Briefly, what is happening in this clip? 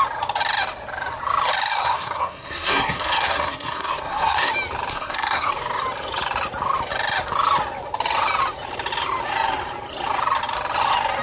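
A large flock of sandhill cranes calling, many calls overlapping one after another without a break.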